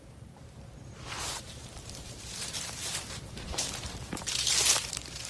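Footsteps crunching and rustling through dry, cut corn stalks and leaves on the ground, starting about half a second in and growing louder toward the end.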